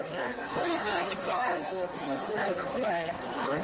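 Many voices chattering and talking over one another, with a laugh about half a second in.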